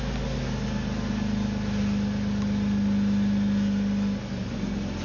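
Power-feed motor of an Exacto 942B vertical milling machine running with a steady electric hum as it drives the knee up and down; the hum grows louder toward the middle and drops off about four seconds in.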